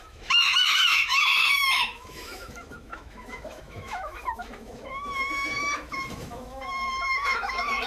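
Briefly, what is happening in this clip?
Several aseel game roosters crowing in turn from their pens.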